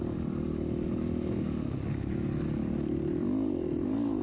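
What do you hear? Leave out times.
Dirt bike engine being ridden hard along a sandy trail, its note rising and falling again and again with the throttle and gear changes.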